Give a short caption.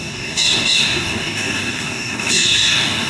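Baby monkey crying: short, high-pitched calls that fall in pitch, coming in pairs and a quick cluster.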